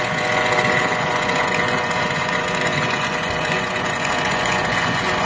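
Model railway locomotive's small DC motor running at slow speed, fed pulse-width-modulated power from an Arduino Nano through an L298N motor driver. It makes a faint, steady whine with several held tones over a low hum.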